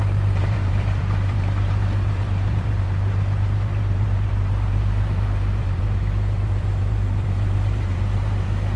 Sint-Annabos, Antwerpen, België - Rivierbank Sint-Anna
[Zoom H4n Pro] Water pipe discharging water into the Schelde, boat passing by.